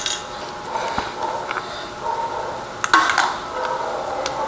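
Hard plastic action-camera chin mount and its strap being handled and pressed against a motorcycle helmet shell: scattered light clicks and taps, with a short cluster of louder clicks about three seconds in.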